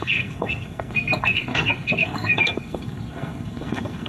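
A small bird chirping in a quick series of short high notes, mixed with light clicks, for about the first three seconds, then it goes quieter.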